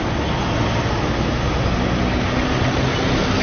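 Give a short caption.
Steady city street traffic noise with several short car horn beeps.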